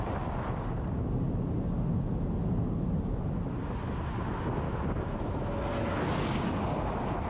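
Steady loud wind buffeting and road rumble of a car at high Autobahn speed, heard on an onboard microphone, with a brief louder hissing rush about six and a half seconds in.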